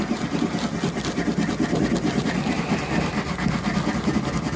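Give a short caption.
Coloured pencil scratching faintly on paper in quick back-and-forth shading strokes.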